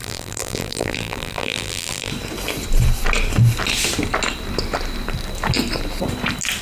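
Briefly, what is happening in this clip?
A man biting and chewing pizza and stuffed garlic bread close to the microphone, with crunches of crisp crust. There are several louder crunching bites.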